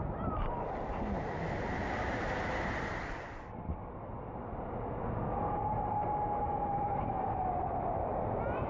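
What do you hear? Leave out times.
Loud, steady rush of churning, splashing water on a water-park slide ride. The highs drop out and return a couple of times, as if the microphone is being muffled.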